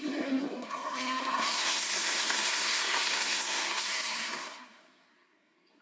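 Kohler commercial toilet flushed by its flushometer valve: a loud rush of water starts a fraction of a second in, runs steadily for about four and a half seconds, then dies away near the end.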